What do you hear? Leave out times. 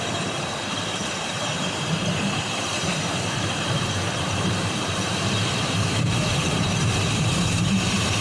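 Steam cog locomotive approaching.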